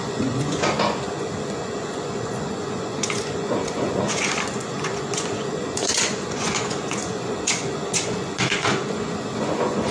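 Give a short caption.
Industrial lockstitch sewing machine stitching in short, stop-start runs: a steady motor hum with clusters of rapid clicks from the needle mechanism.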